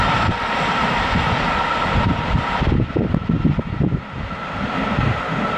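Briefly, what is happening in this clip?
Intermodal freight train of semi-trailers on pocket wagons rolling past and away on the rails, a steady rumble with a faint high whine that slowly fades as the train recedes.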